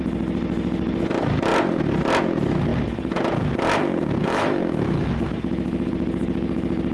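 Suzuki LT-Z400 quad's single-cylinder four-stroke engine idling through an HMF Competition Series exhaust, with the throttle blipped four times in two quick pairs, the exhaust note rising and falling with each rev.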